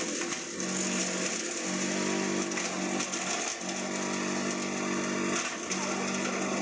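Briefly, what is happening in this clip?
Motor-driven chopper-grinder running and shredding green leaves and stalks: a steady machine hum over a constant hiss of cutting.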